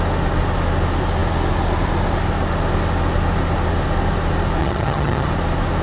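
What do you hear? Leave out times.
Steady drone of a light aircraft's engine heard inside the cockpit in cruise descent.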